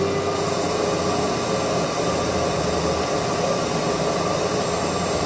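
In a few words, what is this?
shop vacuum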